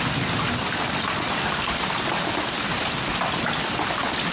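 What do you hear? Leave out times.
Steady light rain falling, with thunder rumbling.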